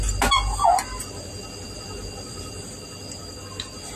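A single click and a short faint squeak within the first second as the sawn-out amplifier board is handled. Then near silence with a faint, steady high-pitched whine.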